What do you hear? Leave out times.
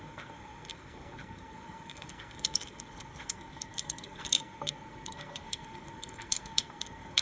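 Die-cast and plastic toy vehicles being handled: scattered small clicks, taps and clatter as the models are picked up, turned over and set down, over a faint steady high tone.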